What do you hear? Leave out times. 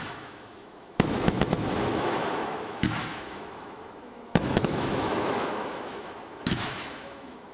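Aerial fireworks going off.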